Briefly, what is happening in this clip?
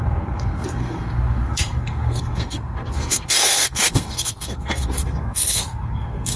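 Short bursts of compressed air from an air blowgun.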